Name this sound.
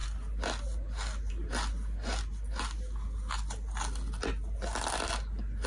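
chewing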